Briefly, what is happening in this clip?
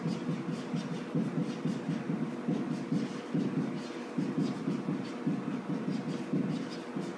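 Felt-tip marker writing on a whiteboard: an uneven run of short, quick scratchy strokes as a line of text is written out.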